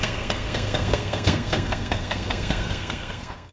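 Heavy demolition excavators working on a concrete roadway: a steady diesel engine rumble with irregular knocks and crunches of concrete being broken. It fades and cuts off just before the end.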